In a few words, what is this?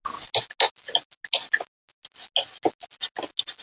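stylus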